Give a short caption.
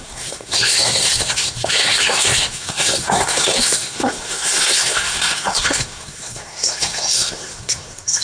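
Dry, ripe wheat stalks and ears rustling and crackling in uneven surges as someone wades through them, brushing them with legs and hands.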